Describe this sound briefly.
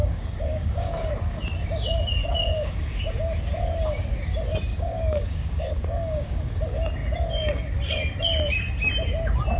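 Spotted dove (terkukur) cooing in a long, steady run of low coos, with small birds chirping now and then at a higher pitch.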